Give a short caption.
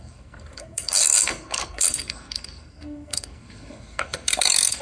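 Small hand ratchet with a bit clicking in short bursts as screws are snugged down, with pauses between the strokes.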